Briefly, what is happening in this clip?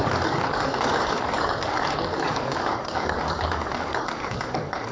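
Audience applauding steadily.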